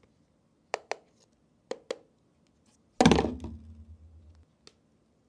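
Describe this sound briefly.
Unboxing handling sounds: the phone's cardboard box and its wrapping being scratched, torn and opened, with scattered light clicks and taps.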